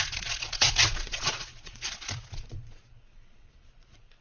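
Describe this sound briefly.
Plastic hockey card pack wrapper being torn open and crinkled by hand.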